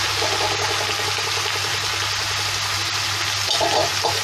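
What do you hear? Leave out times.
Pumpkin pieces sizzling steadily in hot ghee in a kadhai while being stirred, with a few sharp knocks of the spatula against the pan.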